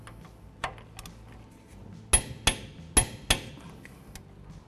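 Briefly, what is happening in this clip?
Torque wrench clicking at its set torque as the caliper mounting bolts are rechecked, showing they are tight.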